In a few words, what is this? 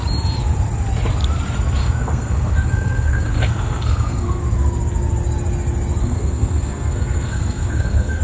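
siren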